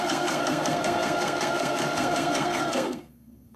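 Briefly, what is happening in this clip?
Brother XM2701 electric sewing machine stitching at a steady speed in a fast, even rhythm.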